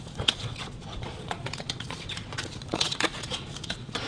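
Small cards and paper tags being picked up by hand off a hard tiled floor, giving a run of quick, irregular light clicks.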